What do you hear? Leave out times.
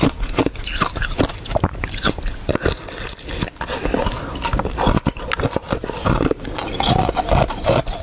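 Thin slab of ice with basil seeds frozen in it being bitten and chewed close to the microphone: a dense, continuous run of sharp crunches and crackles.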